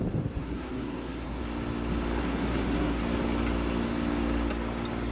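A boat engine running with a steady drone, getting a little louder about two seconds in.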